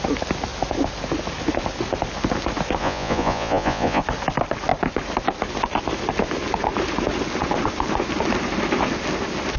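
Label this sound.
horse hooves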